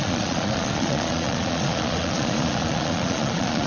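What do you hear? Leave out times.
Floodwater rushing over a concrete dam spillway, a steady roar of churning water from a reservoir spilling over in flood.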